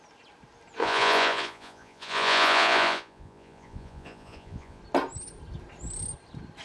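Two long scrapes as the blue motorcycle turntable unit is dragged out across concrete paving slabs, then a sharp click. Birds chirp near the end.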